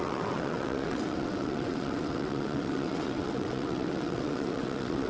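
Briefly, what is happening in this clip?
A restaurant gas wok burner at full flame gives a loud, steady rush, and battered pieces sizzle as they deep-fry in oil in the wok.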